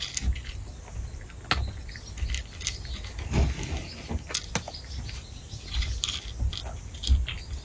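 A cat eating dry kibble from a plate: faint, irregular crunches as it chews.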